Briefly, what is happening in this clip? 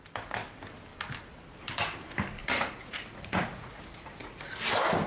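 Irregular clicks and light knocks from a slatted wooden floor grating and a length of plastic tubing being handled.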